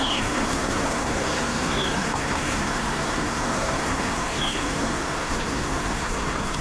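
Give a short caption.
Rainforest stream rushing over rocks, a steady wash of water.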